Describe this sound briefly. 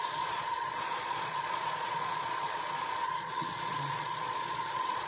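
Gravity-feed airbrush spraying.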